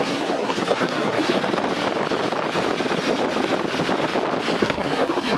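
Steady rush of wind and road noise inside a long-distance bus running fast on a highway, with wind buffeting the microphone.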